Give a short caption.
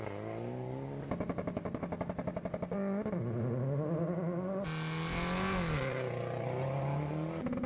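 Turbocharged rally car engines revving hard at a launch, the pitch rising and falling again and again.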